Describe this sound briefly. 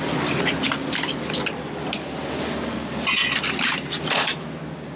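Tools and boxed items being handled and set down: a string of clinks, knocks and rattles of hard objects.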